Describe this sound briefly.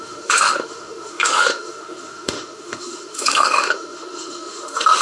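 Water dripping and splashing in irregular drops into a glass beaker of dark ethanol–potassium hydroxide pepper extract.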